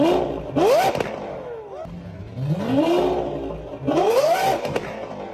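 A powerful engine revved in four quick throttle blips. Each blip sweeps sharply up in pitch and drops back, and they come in pairs, the second of each pair pulled higher than the first.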